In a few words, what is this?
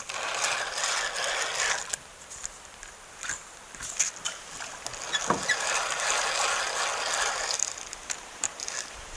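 boat paddling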